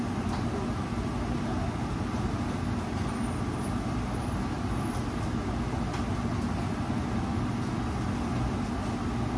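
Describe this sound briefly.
Commercial kitchen exhaust hood fan running steadily, a constant rushing noise with a low hum, with a few faint clicks now and then.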